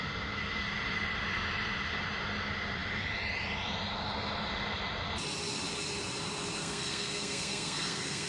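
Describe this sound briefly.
Jet fighter engines running with a steady rumble and high whine.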